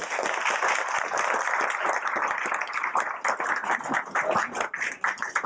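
Audience applauding: a dense clatter of many hands clapping that starts suddenly and thins to scattered separate claps near the end.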